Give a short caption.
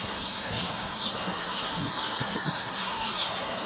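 Horses grazing, with irregular short tearing crunches as they crop grass, over steady background birdsong of many short high chirps.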